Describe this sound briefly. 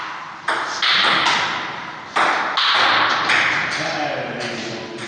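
Table tennis ball clicking back and forth off the bats and the table during rallies, in quick runs of sharp ticks, with people talking over it.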